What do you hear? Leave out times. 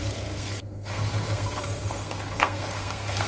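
Hot oil sizzling in a wok pan as food fries.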